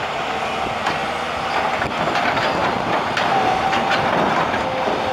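New Holland E215 crawler excavator running as it works its way off a lowbed trailer: its steel tracks clank and squeal against the trailer deck over the steady sound of the engine and hydraulics. Several sharp metallic clanks stand out, and a whining tone comes and goes.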